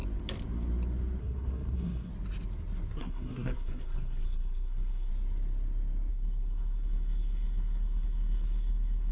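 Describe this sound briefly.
Steady low rumble of engine and road noise inside a moving car's cabin.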